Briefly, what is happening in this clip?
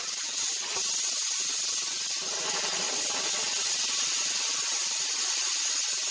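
Oxy-fuel cutting torch hissing steadily as it cuts through steel plate.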